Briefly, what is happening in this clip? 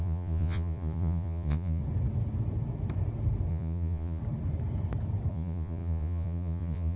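Steady low rumble of a moving passenger train, heard from inside an air-conditioned coach, with a few faint clicks.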